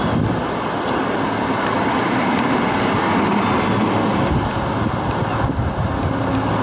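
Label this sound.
wind noise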